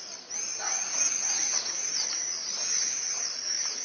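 Birds chirping: a continuous stream of short, high calls that rise and fall.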